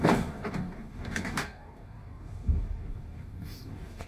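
Sliding doors of a Paris Metro line 6 train: knocks and clatter near the start, then a low, heavy thud about two-thirds of the way in as the doors shut, followed by the train's steady low rumble.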